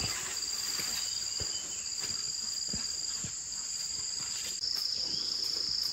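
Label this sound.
insects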